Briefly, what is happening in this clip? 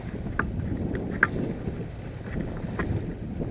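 Water slapping against a small fibreglass open-bow boat's hull on choppy water, with wind on the bow-mounted action camera.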